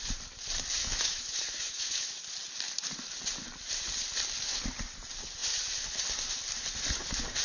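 Footsteps crunching and shuffling through thick dry leaf litter while walking downhill, with irregular dull footfalls under a steady rustle.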